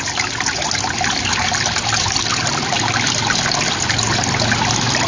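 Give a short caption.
Aquarium water trickling and bubbling, over a low hum.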